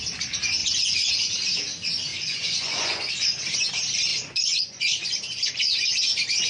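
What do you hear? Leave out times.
A crowd of caged lovebirds chattering all at once: a dense, continuous, high-pitched chirping with no pause.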